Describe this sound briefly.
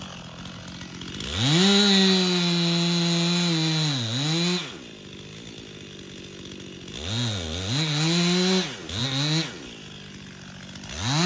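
Two-stroke petrol chainsaw cutting into the trunk of a cherry tree.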